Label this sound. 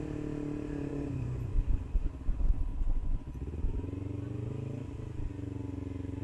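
motorcycle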